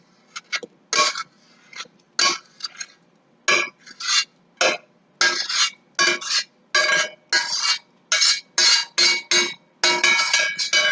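A metal spoon scraping and knocking inside a stainless steel saucepan as warm blueberries are scraped out into a blender cup: a run of irregular clinks with a metallic ring, sparse at first and coming faster from about three and a half seconds in.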